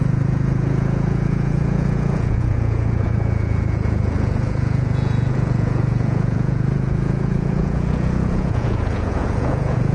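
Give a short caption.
Bajaj Dominar 400's single-cylinder engine running while riding on the highway.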